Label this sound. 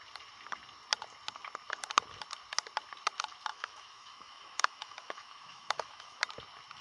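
floodwater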